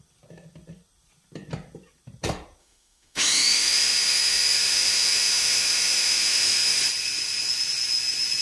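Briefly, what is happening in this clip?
Electric mini food chopper grinding fresh red chili peppers into a paste. After a few clicks as the motor head is set on the bowl.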